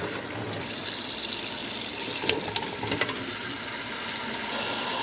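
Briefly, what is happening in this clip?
Tap water running into a stainless steel pot of hard-boiled eggs in a sink, with frequent sharp clicks and knocks of eggshells cracking and eggs hitting the pot as they are peeled under the stream.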